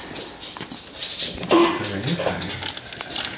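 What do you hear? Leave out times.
Paper rustling and crinkling as a small paper-wrapped gift is handled and unwrapped.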